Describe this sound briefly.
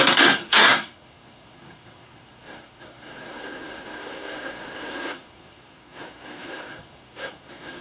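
Hard clicks and knocks of a router base plate and a turned ring insert being handled and set down on a workbench.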